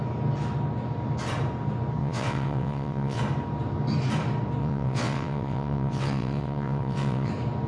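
A man breathing out hard in short hissing breaths, about one a second, as he works through a set of pull-ups. Under them runs a steady low hum.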